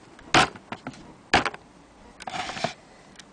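Two sharp clacks about a second apart, then a brief scraping rustle, as the antique Willcox & Gibbs hand-crank sewing machine and its fabric are handled.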